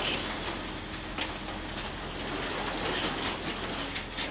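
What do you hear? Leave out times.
DAF CF truck's diesel engine running up to drive its hydraulic grab crane.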